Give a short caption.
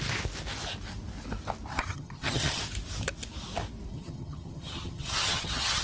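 Strong wind buffeting the microphone with a steady low rumble, mixed with rustling and scraping handling noises that come and go in surges and a few short ticks.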